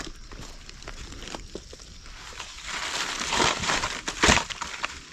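Dry fallen leaves rustling and crackling as gloved hands clear them aside and dig a wild mushroom out of the forest floor, with a sharper crunch about four and a half seconds in.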